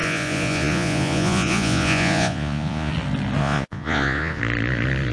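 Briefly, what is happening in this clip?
Motocross dirt bikes ridden hard through a corner one after another, their engines revving up and down in pitch as the riders back off and accelerate out.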